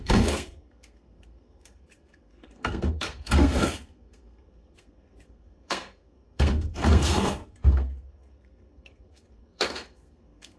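Hand tools and metal parts being handled while standoffs are removed from a circuit board: about five short noisy bursts of rattling and scraping, with scattered sharp clicks between them.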